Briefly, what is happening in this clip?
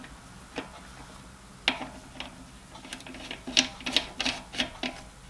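Water trickling and dripping through a funnel into a small copper model-locomotive boiler, filling it for a hydraulic pressure test. Scattered metallic clinks and knocks of tools and fittings are heard.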